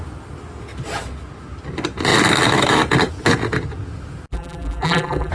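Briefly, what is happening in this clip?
Hand work on wood and stone: short scraping and rubbing sounds.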